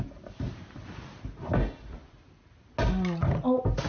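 A large ball bouncing and thudding off the floor and furniture: a few knocks, a loud one a little under two seconds in and a heavier one at about three seconds.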